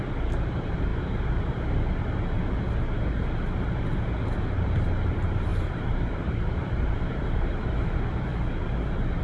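Steady low rumble and hiss of background noise, even throughout, with no clear single event.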